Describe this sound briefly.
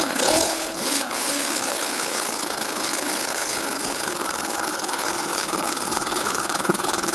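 Miniature hand-built Schillings V8 engine in a model drag car running steadily.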